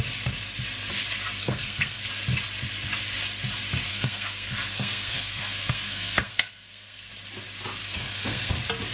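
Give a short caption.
Diced chicken sizzling in a hot oiled frying pan over high heat, stirred with a wooden spatula that scrapes and taps against the pan.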